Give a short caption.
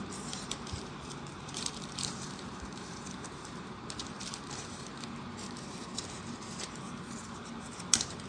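Folded paper units of a 3D origami model rustling and ticking as they are handled and pushed into place. There are many small scattered clicks.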